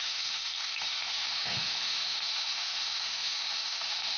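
Freshly added potato slices, flat beans and tomato sizzling in hot mustard oil in a steel kadhai, a steady frying hiss, with a soft knock a little under two seconds in.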